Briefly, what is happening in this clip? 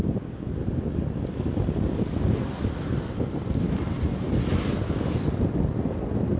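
Heavy wind buffeting on the microphone of a moving vehicle, with road rumble underneath.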